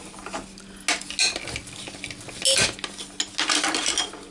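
Plastic cutting plates for a crank die-cutting machine clacking and clattering on the tabletop as they are handled and set down, in irregular knocks with a busier run of clicks about two-thirds of the way through.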